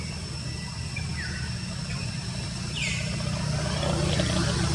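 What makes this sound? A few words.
engine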